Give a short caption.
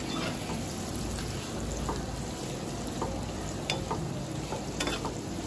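Sliced onions, green beans and carrot strips sautéing in oil in a kadai, with a steady sizzle and the scattered clicks and scrapes of a spatula stirring them.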